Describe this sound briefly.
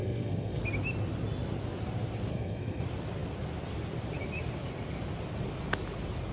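A steady, high insect drone.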